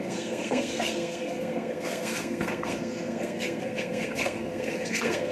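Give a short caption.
A few sharp clinks and knocks of steel pots and utensils on a gas stove, over a steady low hum.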